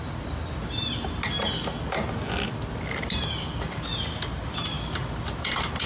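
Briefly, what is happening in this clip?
Scattered small metallic clicks and taps as a 10 mm nut driver backs off the nuts holding the air cleaner housing on a 17 hp Kawasaki engine.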